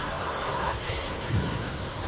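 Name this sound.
faucet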